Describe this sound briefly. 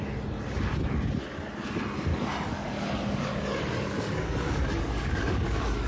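Fairey Swordfish Mk.I biplane's nine-cylinder Bristol Pegasus radial engine and propeller flying past, a steady drone whose note falls as the aircraft goes by.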